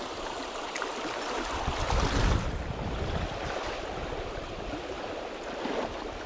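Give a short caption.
Shallow river current running steadily over a stony bed around the wading angler.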